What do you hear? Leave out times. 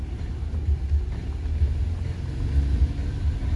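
Jeep Gladiator crawling slowly over a rocky trail, heard from inside the cab: a steady low engine and drivetrain rumble.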